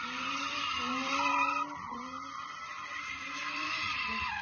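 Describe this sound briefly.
BMW E30 325iS Evolution 2's straight-six engine revving high as the car spins donuts.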